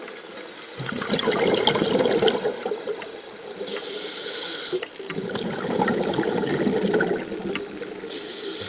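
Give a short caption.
A scuba diver breathing through a regulator underwater.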